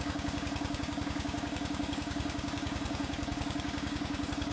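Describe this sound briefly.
Engine-driven sawmill running steadily, a constant loud mechanical drone with a strong hum, while a timber beam is fed through the saw.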